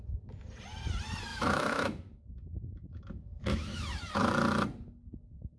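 Cordless drill run twice into a pressure-treated pine board, each run lasting a little over a second. The motor whine bends in pitch as it loads up, and each run gets louder just before it stops.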